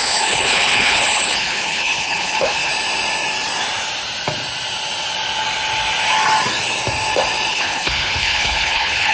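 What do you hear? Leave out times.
Xiaomi Mi Vacuum Cleaner Mini handheld vacuum running, its brush nozzle working along a window sill track, with a few knocks.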